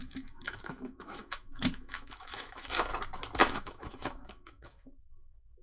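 Foil wrapper of a Pokémon trading-card booster pack crinkling and tearing open by hand as the cards are slid out: a run of sharp crackles and rustles, loudest a little past halfway, that dies away about five seconds in, with one more brief rustle near the end.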